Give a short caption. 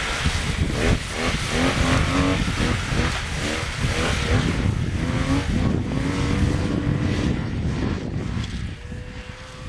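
Snowmobile engine revving up and down as it is ridden through tight turns, the engine note rising and falling repeatedly on and off the throttle, over a heavy low rumble of wind on the microphone.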